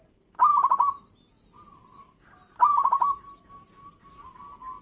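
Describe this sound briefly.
Zebra dove (perkutut) calling.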